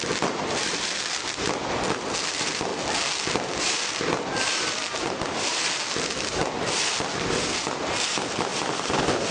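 Fireworks display: a dense, unbroken run of pops, bangs and crackling, with hissing surges about once a second.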